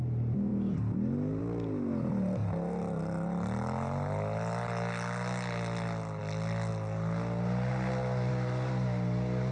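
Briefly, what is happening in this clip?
Polaris RZR Pro XP side-by-side's turbocharged twin-cylinder engine at race throttle.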